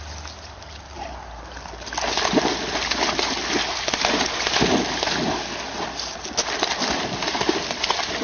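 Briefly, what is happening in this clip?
Dog splashing through a shallow river.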